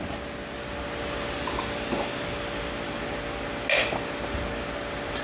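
One sharp glass clink about three and a half seconds in, from a glass with a shot glass dropped inside it being tipped up to drink a Jäger bomb; otherwise faint steady room noise.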